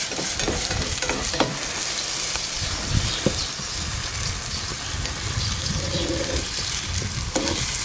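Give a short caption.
Eggs sizzling in hot oil in a cast iron skillet as they are scrambled with a slotted spatula, which scrapes and taps against the pan again and again.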